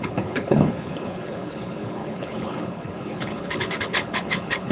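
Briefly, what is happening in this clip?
Screwdriver backing out a mounting screw from the hole-kicker bracket under a pinball playfield. A few scattered taps and a scrape come first.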